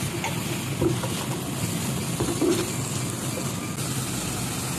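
Chopped onions and cumin seeds sizzling in hot oil in a frying pan: a steady frying hiss with a few faint clicks.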